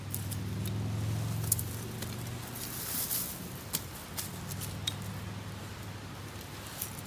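Sparse light snaps and clicks of dry twigs being handled and laid on a bed of hot coals, with a brief rustle about three seconds in. A faint steady low hum runs underneath.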